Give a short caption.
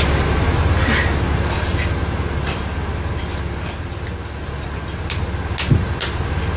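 Bus engine rumbling steadily from inside the passenger cabin.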